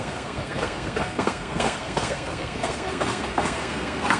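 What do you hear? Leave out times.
A train running along the track, heard from on board.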